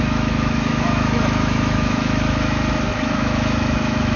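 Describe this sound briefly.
Motor of the shearing machine running with a steady, even hum while a llama is shorn.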